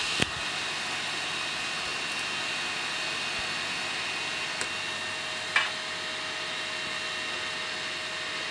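Steady fan whir from a running Makergear M2 3D printer, with a sharp click about half a second in and a short scrape about five and a half seconds in, as the flexible sheet is lifted off the magnetic build platform.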